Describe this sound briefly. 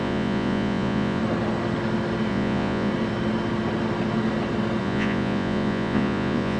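Macintosh SE running: a steady drone from its cooling fan and internal drive, with a low, even hum underneath.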